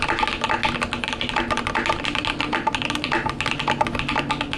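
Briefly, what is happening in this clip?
Custom mechanical keyboard with lubed and filmed Alpaca linear switches, an aluminum plate and PBT keycaps, typed on fast and continuously.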